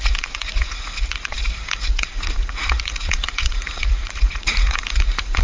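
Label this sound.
footsteps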